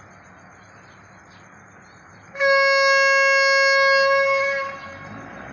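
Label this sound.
train horn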